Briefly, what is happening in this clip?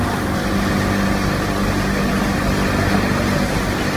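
A boat's engine running on the canal: a low, steady hum that grows a little louder.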